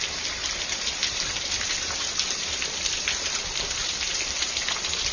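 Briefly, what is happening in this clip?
Heavy rain falling steadily, a dense even hiss with individual drops ticking through it.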